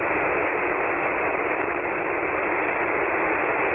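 Steady hiss of band noise from a ham radio transceiver tuned to an SSB voice frequency on 40 metres, confined to a narrow voice range, with a brief click near the end. The frequency is open: the other station is off the air between transmissions while he changes his power.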